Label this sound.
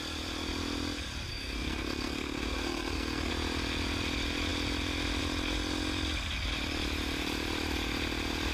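motorcycle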